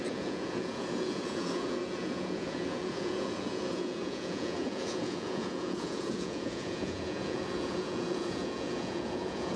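Freight train tank cars rolling past at close range: a steady, loud rumble of steel wheels on rail, with a few faint clicks from the wheels.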